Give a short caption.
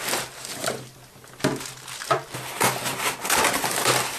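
Unboxing sounds: a small knife slitting packing tape on a cardboard box, cardboard flaps scraping and rubbing, and plastic wrapping crinkling as the parts are handled, in irregular bursts of scrapes, rustles and sharp clicks.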